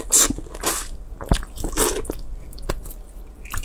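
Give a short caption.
Close-miked eating sounds of large red shrimp: shells cracked and peeled by hand, with crunching and wet chewing, in a dense string of sharp crackles and clicks.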